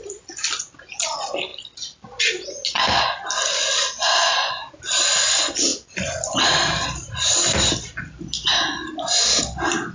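Bare fingers mixing rice with cauliflower curry on a plate: a run of short, irregular wet squishing sounds, with mouthfuls being chewed near the end.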